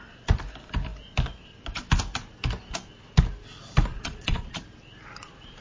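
Computer keyboard typed on slowly: about a dozen separate keystrokes roughly half a second apart, stopping about four and a half seconds in.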